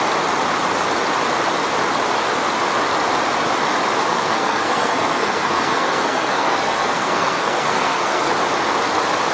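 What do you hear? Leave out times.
Steady rush of flowing river water, an even hiss with no breaks.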